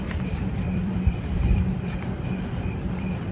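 Small clicks and taps of hands handling a tobacco pipe while it is emptied and repacked, with one sharper click about three seconds in, over a steady low hum.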